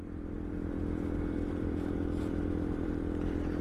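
Bajaj Pulsar 125's single-cylinder engine running steadily at highway cruising speed, heard from the rider's seat, with a low rumble and road and wind noise underneath; it gets slightly louder about half a second in.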